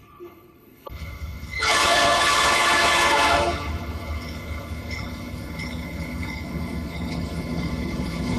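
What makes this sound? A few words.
locomotive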